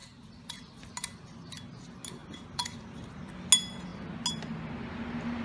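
Metal spoon clinking against a ceramic bowl while stirring chopped garlic and seasoning: about ten sharp, ringing clinks, the loudest a little past halfway.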